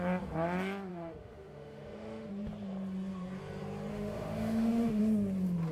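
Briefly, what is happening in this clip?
Rally car engine at race pace, its revs rising and falling through gear changes.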